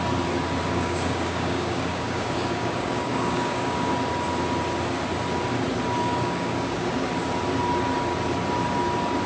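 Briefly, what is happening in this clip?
Steady running hum of machine-shop equipment, motors and fans, with a thin steady whine.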